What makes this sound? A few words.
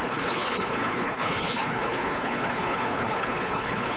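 file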